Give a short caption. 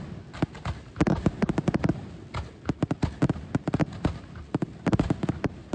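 Fireworks going off.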